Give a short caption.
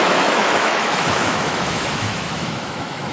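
Sea waves breaking and washing up a sandy beach, the surf rising and falling in long surges.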